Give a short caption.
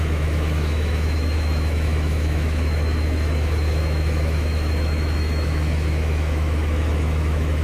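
Electric grinder with a small grinding stone sharpening the carbide buttons of a borewell drill bit, a thin high whine that rises and falls, over a loud, steady low engine drone.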